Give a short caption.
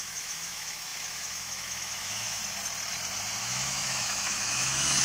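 Mitsubishi Pajero 4x4's engine growing steadily louder as it approaches, driving down a dirt slope, its revs rising and falling.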